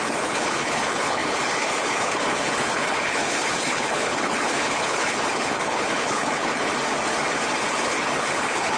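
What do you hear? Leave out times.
Class 52 'Western' diesel-hydraulic locomotive D1009 moving slowly over curved station trackwork, its twin Maybach diesel engines running under a steady clatter of wheels over rail joints and pointwork.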